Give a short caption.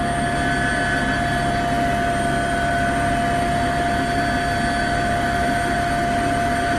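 Helicopter turbine engine and rotor running, heard from on board.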